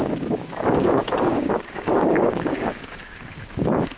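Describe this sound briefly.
Mountain bike ridden over a rough rock and dirt trail, picked up by a camera mounted on the bike or rider: a jumble of rattles and bumps from the tyres and frame.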